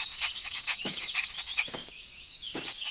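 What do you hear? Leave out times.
Outdoor ambience of small birds chirping and trilling in short high calls.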